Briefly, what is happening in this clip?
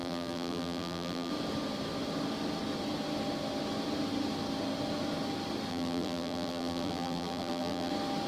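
Steady mechanical hum and hiss with a few faint steady tones, unchanging throughout: background machine noise in a large steel-roofed hall.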